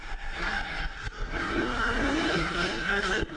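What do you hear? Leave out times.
2008 Yamaha YZ125's single-cylinder two-stroke engine revving hard, its pitch rising and falling repeatedly as the bike races around a motocross track. The sound dips sharply for an instant several times.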